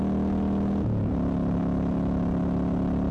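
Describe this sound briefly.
Triumph Scrambler 1200 XC's parallel-twin engine running under load, its pitch climbing slowly as the bike gathers speed.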